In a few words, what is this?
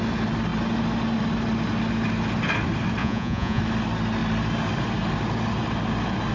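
skid steer loader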